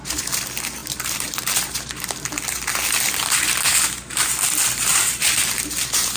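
Small plastic bags of diamond-painting drills crinkling and rustling as they are handled and sorted through by hand, in many small irregular crackles.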